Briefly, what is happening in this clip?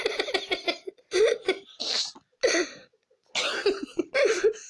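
A boy laughing hard while his feet are tickled: rapid, breathless bursts of laughter broken by short gasping pauses.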